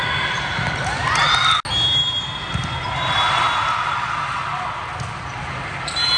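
Indoor volleyball rally sounds: the ball being struck, short high sneaker squeaks on the court floor, and the chatter of players and spectators echoing in a large gym, with an abrupt cut to another rally about one and a half seconds in.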